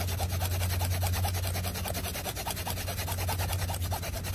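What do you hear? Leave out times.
Wooden hand-drill spindle, a velvet leaf stem set in a thistle-stem coupler, spinning back and forth in the burnt socket of a wooden hearth board. It makes a steady dry rubbing and grinding that pulses with each stroke as friction heats the socket toward an ember.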